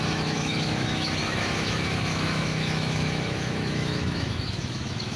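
Many small caged birds chirping over the steady hum of an engine running close by. The engine hum stops about four seconds in, and the chirping goes on.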